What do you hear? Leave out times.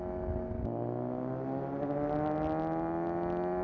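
Kawasaki Ninja 1000SX inline-four engine and exhaust pulling at highway speed. The pitch steps up and down several times as gears change.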